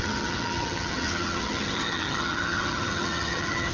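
Steady industrial machine-shop background noise: a low hum with faint whining tones, one rising slightly in pitch over the second half.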